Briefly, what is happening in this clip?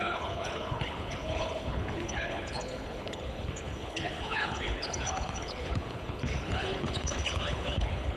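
Indoor football match in a sports hall: the ball is repeatedly kicked and bounces on the hard court floor, with a sharp knock each time. Players and spectators call and shout throughout.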